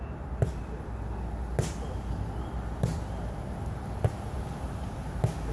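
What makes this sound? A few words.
knock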